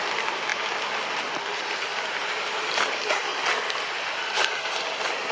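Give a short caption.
Steady rain falling on tree leaves, an even hiss with scattered louder drops striking close by.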